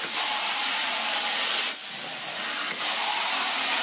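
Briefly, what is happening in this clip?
Carpet extraction machine's vacuum pulling air and water up through a stainless steel floor wand as it is worked across carpet in strokes.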